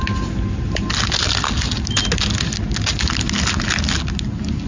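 Supermarket background: a steady low rumble with scattered clicks and crinkles of handling, and a couple of brief faint beeps.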